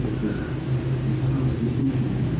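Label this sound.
cricket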